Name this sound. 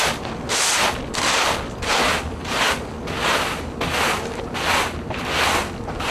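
broom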